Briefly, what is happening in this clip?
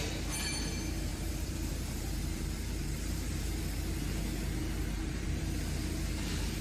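Electric pallet stacker with an AC drive motor running steadily as it travels across a concrete floor.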